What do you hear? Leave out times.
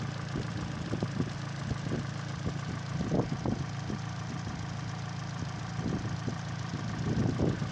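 Kia Cerato 1.8-litre DOHC 16-valve four-cylinder petrol engine idling steadily, with short low rumbles on the microphone now and then.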